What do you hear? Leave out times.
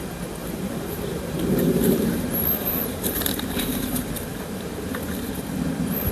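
Onions being pulled from garden soil and laid into a slatted wooden crate: rustling of the stalks, crackle of soil and occasional knocks and scrapes, over a steady low rumble.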